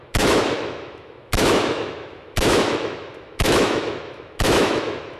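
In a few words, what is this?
rifle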